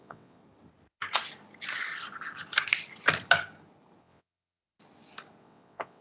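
A cluster of sharp clicks and rustling, handling noise close to the microphone, starting about a second in and lasting about two and a half seconds, followed by a faint rustle and a single click near the end.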